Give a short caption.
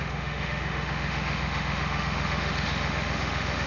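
Ford 6.9 L IDI V8 diesel with an added turbo idling steadily, freshly fired up on starting fluid because its glow plugs don't work.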